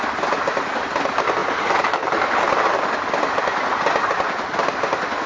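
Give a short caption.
Jan Shatabdi Express passenger coaches passing close at full speed: a loud, steady rush of wheel and rail noise.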